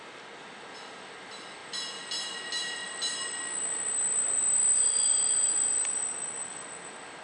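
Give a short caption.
Dm7 diesel railcar rolling slowly along a station platform track.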